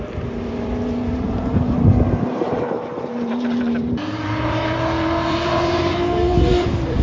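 BMW straight-six engine heard from inside the car at speed on a racetrack, pulling hard through several gear changes: the engine note jumps in pitch about halfway through and drops again near the end.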